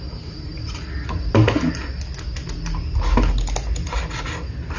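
Two wireless computer mice, a Logitech MX Master 3 and an M950t, handled and put down on a desk: a run of light clicks and taps, with a louder knock about one and a half seconds in.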